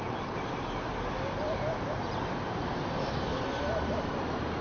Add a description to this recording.
Just another day at Jessy Cohen, Holon, Israel